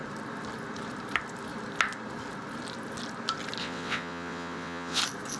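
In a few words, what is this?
pepper grinder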